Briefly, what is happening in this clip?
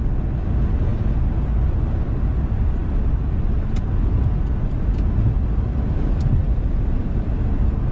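Steady low rumble of a car driving along a highway.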